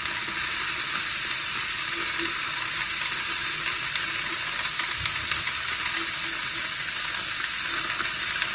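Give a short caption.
Glass electric kettle heating water and melting ice, giving a faint, steady sizzling hiss as it works toward the boil.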